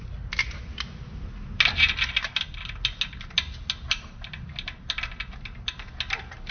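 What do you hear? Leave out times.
Ratchet and spark plug socket clicking in quick, irregular runs as a new spark plug is run down into the cylinder head, snugged before torquing.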